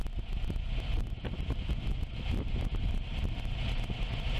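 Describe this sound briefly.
The 292 cubic-inch V8 gas engine of a 1959 Ford F600 grain truck running at a steady idle, with a loud, rough exhaust from a truck that needs a muffler.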